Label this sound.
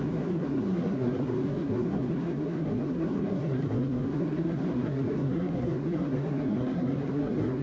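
vehicle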